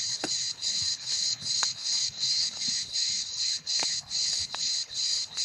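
Cicadas singing in a loud, high-pitched pulsing drone, about three pulses a second, with a few light taps and clicks.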